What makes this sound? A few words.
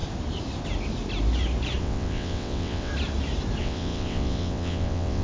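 animal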